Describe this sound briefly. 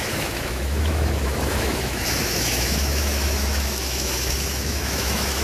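Porsche Cayenne S driving slowly through a deep muddy puddle.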